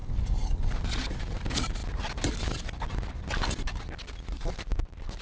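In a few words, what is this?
snow crunching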